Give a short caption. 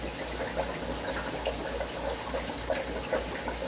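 Aquarium water trickling and bubbling steadily, with many small pops scattered through it and a low hum underneath.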